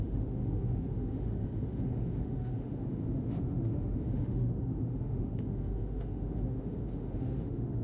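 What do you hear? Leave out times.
Steady low rumble of a car driving on a wet road, engine and tyre noise heard from inside the cabin, with a few faint clicks scattered through it.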